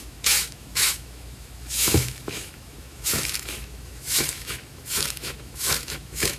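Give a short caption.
Hands squeezing, stretching and tearing slime, making dense, irregular crackles, pops and sticky tearing sounds.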